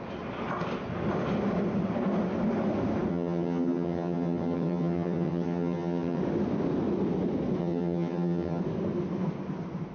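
Piccadilly Line 1973 Stock tube train running fast past a station platform: wheel rumble and clatter on the rails, with a few sharp clicks early on. It builds up about a second in, stays loud, then fades near the end.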